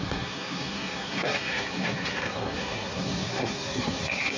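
Cats eating wet food from a styrofoam tray: scattered soft clicks and smacks of chewing, and a second foam tray set down on the ground near the end with a brief high squeak.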